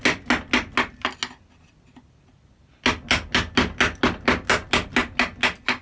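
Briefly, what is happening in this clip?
Chisel being tapped with a mallet to chop waste out of a channel in oak.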